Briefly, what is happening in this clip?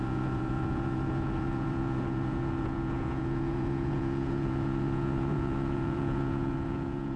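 Brixton Cromwell 125's single-cylinder four-stroke engine running steadily under way.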